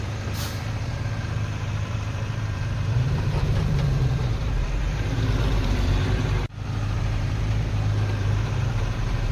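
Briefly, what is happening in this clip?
Heavy diesel engines of earthmoving machines running steadily, the engine note rising and falling a few times.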